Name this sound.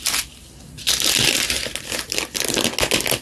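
plastic bag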